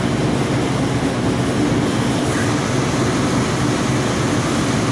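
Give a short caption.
Twin-turbo LS V8 making a full-throttle dyno pull.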